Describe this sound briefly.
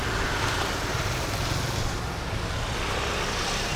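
A vehicle on the move: a steady low rumble under an even hiss, with no change in pace.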